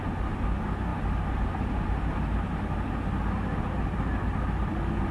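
Steady background noise with a low hum, and a faint voice murmuring in the last half second.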